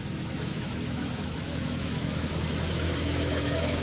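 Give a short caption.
A steady low motor hum, like an engine running, slowly getting louder.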